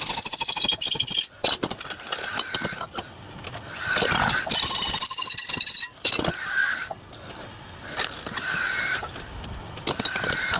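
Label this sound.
angle grinder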